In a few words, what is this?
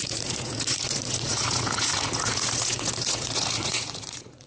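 cellophane wrapper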